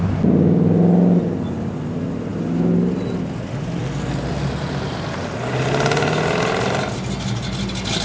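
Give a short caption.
Classic Mopar V8 cars rolling slowly past one after another, their exhausts running at low revs.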